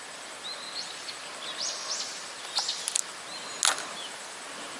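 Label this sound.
fishing reel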